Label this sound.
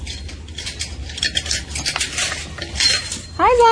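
footsteps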